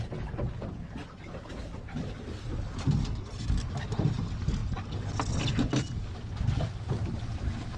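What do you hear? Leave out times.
Wind rumbling on the microphone and water noise around a small fishing boat, with irregular knocks and clatters on the boat now and then.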